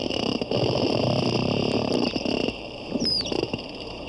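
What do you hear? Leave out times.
Bottlenose dolphins (porpoises) heard through a hydrophone.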